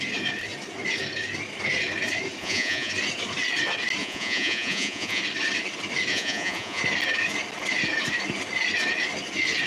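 A rhythmic mechanical squeak, each one dipping and rising in pitch, repeating about three times every two seconds over a steady rumbling noise.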